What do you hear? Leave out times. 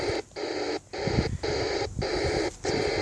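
President Grant II CB radio's speaker giving a steady static hiss with the squelch open. The hiss cuts out briefly about a dozen times as the channel is stepped up, one channel at a time, while scanning the band for stations.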